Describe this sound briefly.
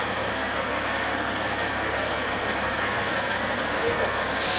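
Semi truck's diesel engine idling steadily at a standstill.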